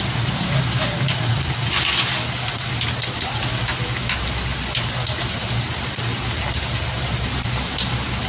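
Hot oil crackling and popping around squash fritters deep-frying in a wok: irregular sharp pops, a few each second, over a faint steady low hum.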